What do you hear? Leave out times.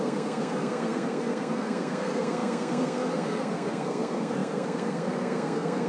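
Honeybee colony buzzing steadily from an open nucleus hive, with frames of bees lifted out close to the microphone; the colony is calm.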